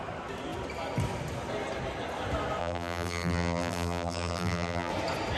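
Badminton players' footwork on an indoor court: low thuds of feet landing at about 1, 3.2 and 4.5 seconds in, with short shoe squeaks on the court mat in the second half.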